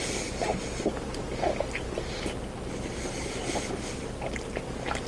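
A person chewing a mouthful of soft chicken pot pie, with small, irregular clicks.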